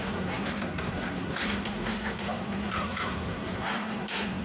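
Chalk writing on a blackboard: a few short, spaced-out taps and scratches of chalk strokes over a steady low hum.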